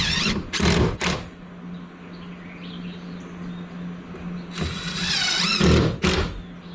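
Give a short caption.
Cordless drill driving screws into wooden siding.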